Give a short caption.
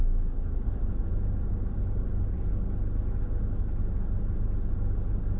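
Steady low road and engine rumble heard inside the cabin of a moving car.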